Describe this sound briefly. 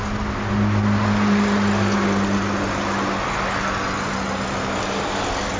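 Downtown street traffic: a steady wash of passing cars with a vehicle engine running as a low steady hum.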